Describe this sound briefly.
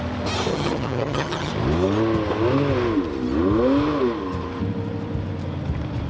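Off-road vehicle engines running through a rocky creek.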